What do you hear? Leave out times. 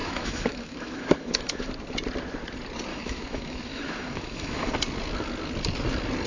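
Marin Mount Vision 8 mountain bike riding down a dirt trail: a steady low rumble of the tyres rolling over dirt and roots, with scattered sharp clicks and knocks from the bike over bumps.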